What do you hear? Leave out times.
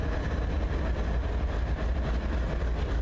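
Diesel-hauled freight train passing close by: a steady, heavy rumble of locomotive engines and wheels on the rails.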